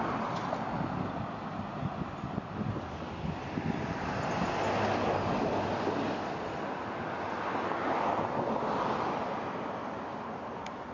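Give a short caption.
Road traffic: cars passing on the street, the noise swelling and fading a few times.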